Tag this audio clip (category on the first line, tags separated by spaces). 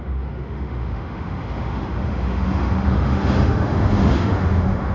Sound effects > Vehicles
bus engine vehicle